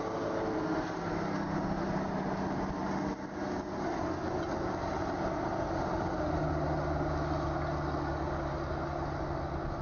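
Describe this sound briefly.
Large tractor diesel engines running steadily under load.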